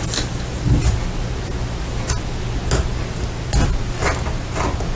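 Knife blade scraping and clicking as it slits the tape along a small cardboard box's seam, a few scattered strokes with one sharper knock about three-quarters of the way through.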